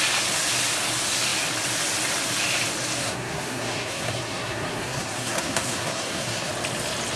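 Chillies, tomato and shallots frying in hot oil in a pan, a steady sizzling hiss that eases gradually.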